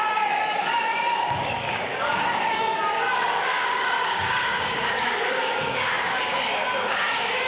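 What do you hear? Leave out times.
Live basketball game sounds in a gym: a ball bouncing on the hardwood court, sneakers squeaking in short high chirps, and players and spectators calling out, all echoing in the large hall.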